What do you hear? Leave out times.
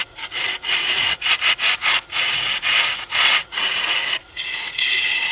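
Carbide turning tool scraping the inside of a maple burl bowl spinning on a wood lathe, in short choppy cuts.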